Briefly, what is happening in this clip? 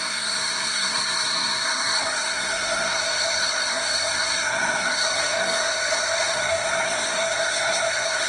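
Tacklife 800 W ash vacuum running steadily with a high motor whine and a rush of air as its hose nozzle sucks up wood-stove ash.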